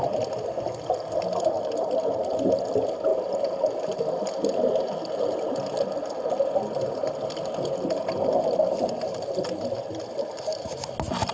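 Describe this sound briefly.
Underwater bubbling from scuba divers' exhaled air, heard muffled through the camera housing as a steady, irregular bubbling and rushing.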